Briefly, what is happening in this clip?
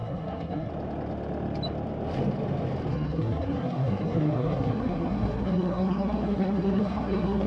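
M151 military jeep's four-cylinder engine running while the jeep is driven, mixed with road noise and a few sharp knocks. The engine note grows a little louder and steadier past the two-thirds mark.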